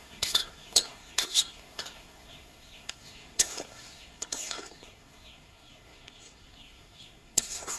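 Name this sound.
spatula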